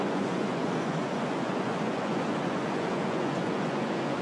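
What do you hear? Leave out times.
Ocean surf breaking on the beach, a steady rush of noise.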